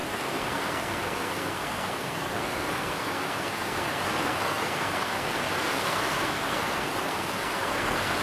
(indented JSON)
{
  "title": "大仁街, Tamsui District, New Taipei City - Thunderstorm",
  "date": "2016-05-10 23:58:00",
  "description": "thunderstorm, Traffic Sound\nZoom H2n MS+XY",
  "latitude": "25.18",
  "longitude": "121.44",
  "altitude": "45",
  "timezone": "Asia/Taipei"
}